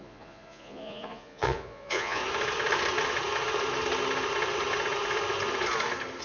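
Electric tilt-head stand mixer switched on about two seconds in, its motor running at a steady speed as it beats eggs into the creamed butter and sugar, then stopping near the end. A single sharp knock comes just before the motor starts.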